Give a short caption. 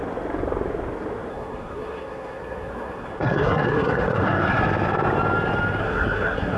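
Firefighting helicopters' turbine and rotor noise.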